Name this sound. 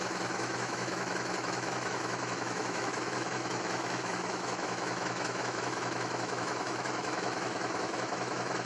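sewing machine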